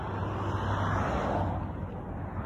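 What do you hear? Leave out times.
A motor vehicle passing.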